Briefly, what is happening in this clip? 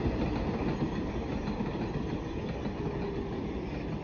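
New York City Subway trains running.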